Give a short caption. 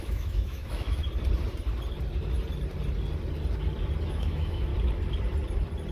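Inside an ADL Enviro 300 single-decker bus on a Scania chassis under way: the engine and road noise make a steady low rumble.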